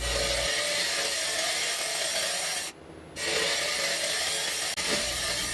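Jamieson hollowing rig's cutter scraping out the inside of a spinning oak bowl on a wood lathe: a steady hiss of wood being cut. It breaks off briefly about two and a half seconds in.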